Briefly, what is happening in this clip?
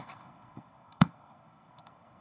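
Computer mouse clicks.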